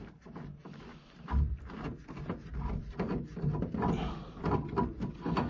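Irregular clicks, knocks and clinks of hand tools and metal parts being handled: channel-lock pliers working a gas pipe fitting on a furnace.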